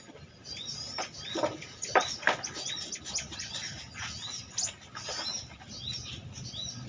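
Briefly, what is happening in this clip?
A steel knife scraping and knocking on a wooden chopping block as small papuyu fish (climbing perch) are scaled and cut, with scattered sharp knocks.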